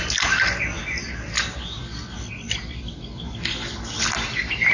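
A few faint, sharp clicks and ticks, a quick cluster in the first second and a few more scattered near the end.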